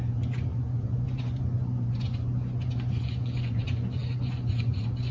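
Small skate-wheel-style herb grinder being twisted by hand, with faint, irregular scratchy crackles as cannabis flower is ground inside. A steady low hum runs underneath.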